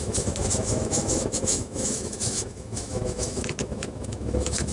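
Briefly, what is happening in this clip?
Paintbrush bristles scratching and dabbing over a painted surface in short, irregular strokes.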